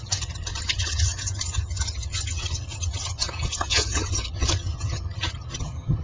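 Baseball card pack wrapper being torn open and crinkled: many quick crackles, then a single low thump about five and a half seconds in.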